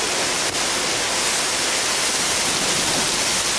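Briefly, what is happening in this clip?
Hurricane-force wind and heavy rain.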